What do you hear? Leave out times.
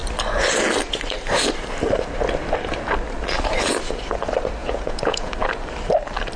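Close-miked biting and chewing of braised beef tendon in thick sauce: a steady run of wet mouth clicks.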